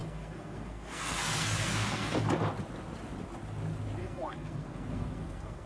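Boat engine running with a steady low hum. About a second in, a loud rushing noise swells up and dies away after about two seconds.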